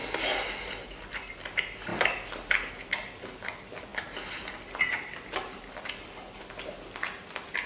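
Eating sounds: chewing with scattered soft clicks and light taps of chopsticks against a stainless steel rice bowl and pot, irregular and quiet.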